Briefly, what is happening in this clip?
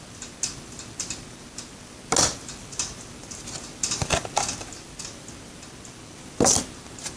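Handling noise: scattered faint clicks and taps.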